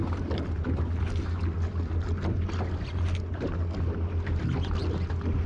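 Boat motor running with a steady low hum, with scattered light knocks and clicks over it.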